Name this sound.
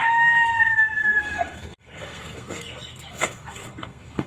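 rooster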